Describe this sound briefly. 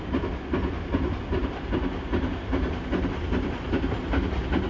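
A steam locomotive works hard hauling a freight train, its rhythmic exhaust beats growing steadily louder as it approaches.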